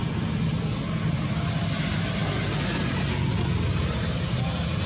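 Steady low rumbling outdoor background noise with no distinct events; no monkey calls stand out.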